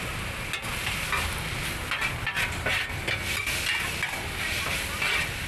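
Fried noodles sizzling in a wide, shallow steel wok while a metal spatula scrapes and turns them, giving steady frying hiss with quick, irregular scraping clicks.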